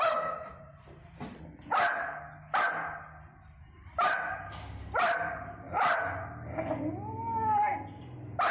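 Young golden retriever barking repeatedly in protest at being kept from its food bowl, with sharp barks roughly a second apart. A drawn-out yelp rises and falls in pitch about seven seconds in.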